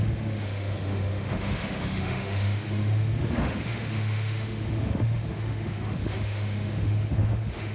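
A 26 ft center-console powerboat running at speed through swells: a steady low engine drone under the wash of water along the hull, with wind buffeting the microphone.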